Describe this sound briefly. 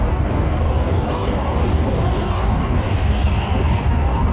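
Steady low rumble of distant road traffic, with a few faint bird chirps.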